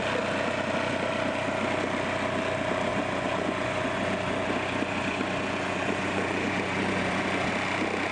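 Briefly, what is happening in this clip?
Johnson 35 hp three-cylinder two-stroke outboard motor idling steadily with its leg in a test tank of water.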